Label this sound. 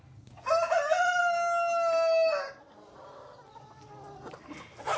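chicken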